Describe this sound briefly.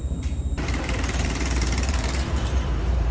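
A motor vehicle's engine running with a low steady rumble and a faint high whine.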